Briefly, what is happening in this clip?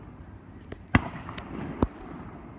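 Fireworks going off.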